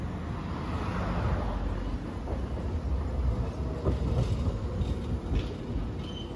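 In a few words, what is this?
streetcar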